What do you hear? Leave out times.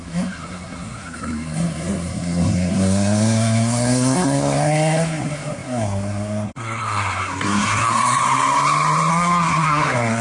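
Competition car engines revving hard and lifting off through tight slalom turns, the pitch rising and falling over and over: a Ford Escort first.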